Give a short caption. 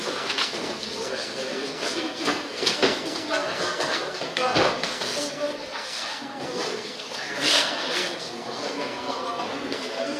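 Spectators and coaches talking and calling out around a boxing ring, with a few short sharp knocks.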